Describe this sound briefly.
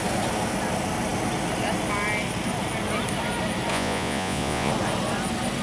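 Indistinct chatter of several people talking over a steady low rumble.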